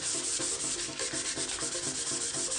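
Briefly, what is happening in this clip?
Fine 600-grit sandpaper rubbed by hand in quick back-and-forth strokes over a wooden board.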